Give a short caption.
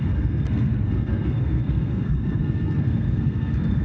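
Airliner cabin noise while taxiing: the engines and rolling make a steady low rumble, with a thin steady whine on top.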